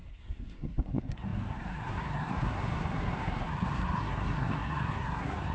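A small motorcycle engine running steadily while riding through flood water, with the water rushing around the wheels; it comes in about two seconds in, after a few faint knocks.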